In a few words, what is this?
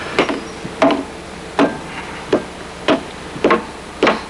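knocks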